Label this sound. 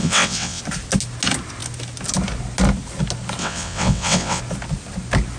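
stamping tool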